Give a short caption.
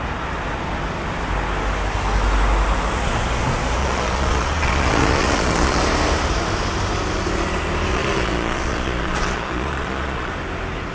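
Street traffic.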